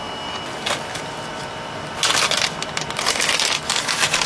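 Hands handling loose wiring and plastic packaging on a workbench: a light click about a second in, then a quick run of crinkles and small clicks from about two seconds in.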